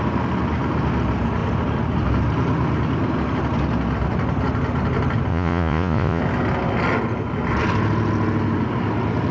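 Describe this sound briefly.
Steady low rumble of idling and slowly rolling vehicle engines, among them a semi-truck tractor's diesel engine alongside.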